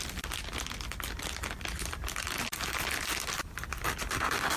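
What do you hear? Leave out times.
Thin plastic packaging crinkling and crackling as a plastic mailer bag and plastic-wrapped packs of face masks are handled, with many sharp snaps.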